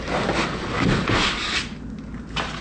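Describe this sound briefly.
Unpacking noise: foam packing blocks, cardboard and a plastic bag rustling, crackling and creaking as a crossbow is lifted out of its box.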